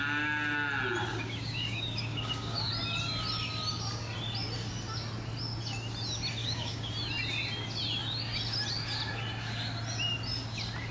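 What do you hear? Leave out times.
Outdoor farm ambience: many small birds chirping throughout over a steady low hum.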